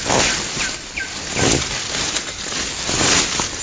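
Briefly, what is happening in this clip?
A small bird chirping in short, repeated notes, under four loud rustling swishes of leaves and brush.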